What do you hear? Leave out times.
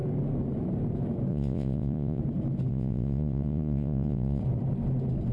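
Peugeot 207 race car's engine heard onboard while it is driven hard up a winding mountain road, its revs rising and falling again and again through the bends.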